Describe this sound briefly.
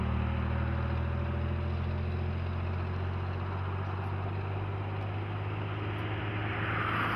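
Magirus FA 170D11 truck's air-cooled Deutz diesel engine pulling away through its new upright stainless exhaust.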